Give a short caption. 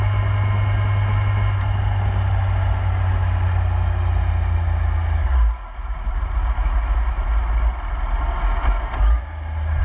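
2008 Yamaha YZF-R1's inline-four engine running steadily at cruising speed.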